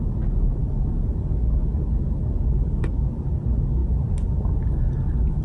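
Steady low rumble of room noise with a few faint clicks scattered through it, and no voice.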